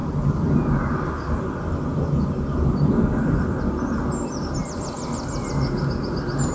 Sound effects > Animals
33s of birds chirping